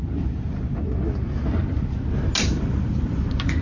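Cruise-cabin balcony sliding glass door being unlatched and slid open, with a sharp click about two and a half seconds in and a smaller click near the end, over a steady low rumble.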